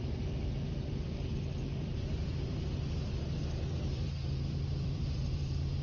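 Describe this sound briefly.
Helicopter engine and rotor running steadily in cruise, heard from inside the cabin as a loud, even low hum with a hiss over it.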